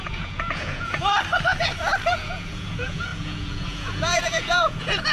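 Riders on a swinging-boat fairground ride yelling and laughing, several voices at once, with a louder burst of yells about four seconds in. A steady low rumble of wind on the microphone runs underneath as the boat swings.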